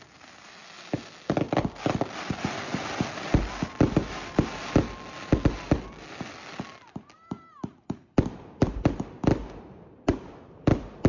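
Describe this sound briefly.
Consumer fireworks firing from the ground in quick volleys of launch thumps and popping bursts, with short pauses between volleys.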